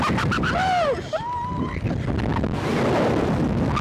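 Wind rushing over the onboard microphone as the Slingshot reverse-bungee ride's capsule is flung upward, with the riders' short, sliding cries in the first second and a half.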